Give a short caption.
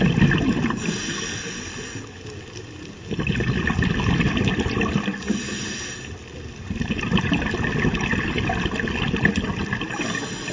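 Scuba diver breathing through a regulator underwater: a hiss on each inhale.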